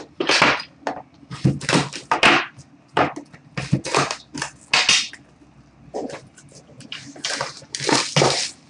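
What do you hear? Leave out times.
Trading-card packs and cards being opened and handled: a run of short crinkles, clicks and taps.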